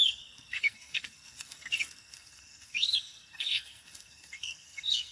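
Short high-pitched chirping calls, about eight of them with quick rises and falls in pitch, the first and loudest right at the start, over a faint steady high tone.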